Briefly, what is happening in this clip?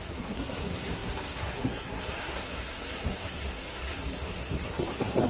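Sea waves washing in and breaking against shoreline rocks, in irregular surges, with wind rumbling on the microphone.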